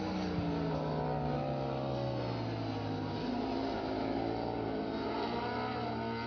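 A pack of superbikes racing past at high revs, several engines overlapping, their pitches falling as the bikes go by.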